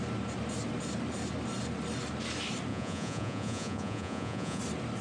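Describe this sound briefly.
Felt-tip marker rubbing on paper in quick back-and-forth colouring strokes, faint and scratchy.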